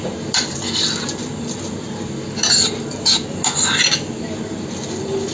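Steel spoon scraping boiled mashed potato out of one glass bowl into another, with a few sharp clinks of metal on glass: one about half a second in and several more around two and a half to three and a half seconds in.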